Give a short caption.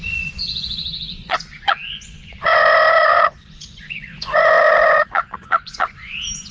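Turkey yelping in three runs of about ten quick notes each, the hunter calling to draw a tom in.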